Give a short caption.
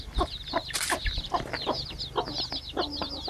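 A brood of chicks peeping constantly in short, high, falling chirps while the mother hen clucks in short, low, repeated notes.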